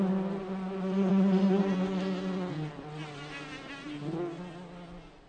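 Cockchafer (May beetle) buzzing in flight: a low droning hum that swells and falls, then fades out near the end.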